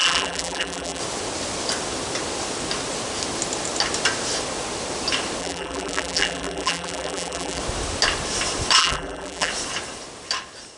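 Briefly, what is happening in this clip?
Scattered light clicks and taps at uneven intervals over a steady hiss.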